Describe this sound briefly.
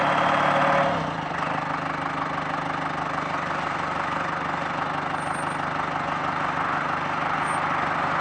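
John Deere 4045 four-cylinder diesel engine of a 5093E tractor running steadily.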